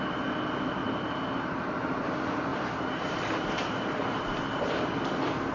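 A steady rumbling noise with a faint, thin high tone running through it.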